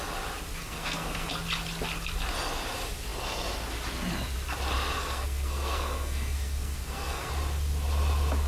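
Cleaning solution glugging out of a large plastic jug into the steel tank of an ultrasonic cleaner. Air gulps back into the jug about once a second, over the steady sound of liquid pouring into the tank.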